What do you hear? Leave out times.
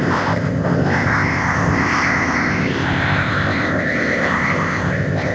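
Subaru Impreza WRX's turbocharged 2.0-litre flat-four engine revving up and down again and again as the car drifts, its pitch swinging with each blip of the throttle.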